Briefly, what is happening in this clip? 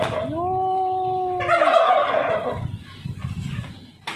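Domestic poultry calling.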